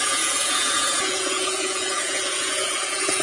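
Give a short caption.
Electric hand mixer (Miyako) running steadily at high speed, its beaters whipping eggs and sugar in a plastic bowl until foamy.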